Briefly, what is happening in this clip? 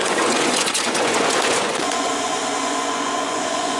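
Charcoal tipped into a backyard kiln, with chunks clattering and two sharp knocks.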